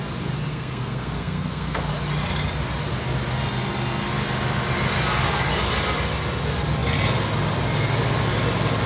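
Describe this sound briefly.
Engines of several commercial mowers running steadily.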